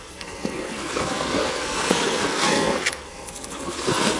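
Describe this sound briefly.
Small waves washing up and running back over a sandy shore, swelling and ebbing several times.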